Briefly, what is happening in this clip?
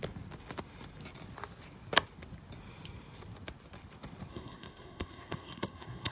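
Hands pressing out pizza dough on a wooden chopping board.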